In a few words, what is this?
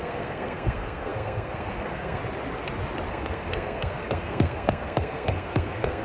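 clinking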